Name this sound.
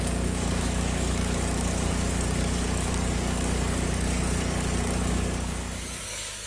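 engine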